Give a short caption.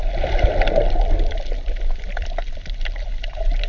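Water heard underwater through a GoPro's housing.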